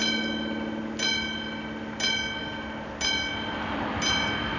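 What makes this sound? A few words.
crossing bell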